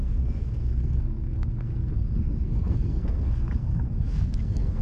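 Steady low rumble of a small fishing boat with wind buffeting the microphone, and a few faint clicks.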